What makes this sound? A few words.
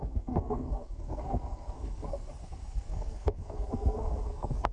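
underwater rumble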